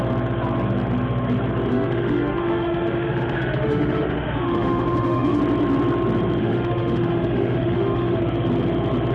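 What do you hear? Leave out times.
Same Dorado tractor's diesel engine running steadily under load while pulling a plough, its note shifting slightly a couple of times.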